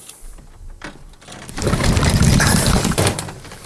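Knocking and rattling from a wooden travel trunk, dense for about a second and a half about two seconds in, as its lid comes up; a single sharp knock near the end.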